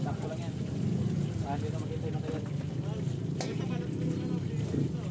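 A small engine idling steadily, most likely a motorcycle, under background chatter, with one sharp click about three and a half seconds in.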